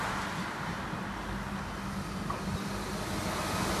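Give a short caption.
Comeng electric suburban train passing on the rail line, with the rumble of wheels on track under a whining traction-motor hum.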